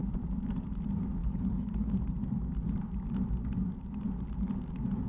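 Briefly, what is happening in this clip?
Wind buffeting the microphone of a bicycle-mounted camera while riding, a steady low rumble with faint scattered clicks from the ride.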